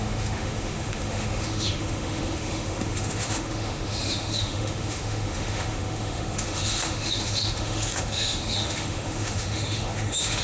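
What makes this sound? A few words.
plastic packet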